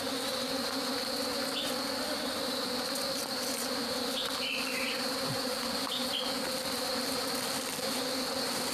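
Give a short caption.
A mass of honeybees buzzing steadily, a low even hum.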